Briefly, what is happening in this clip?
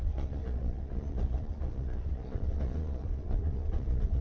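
Key System 187 electric railcar running along the track: a steady low rumble of steel wheels on rail with a constant hum and scattered clicks from the rails.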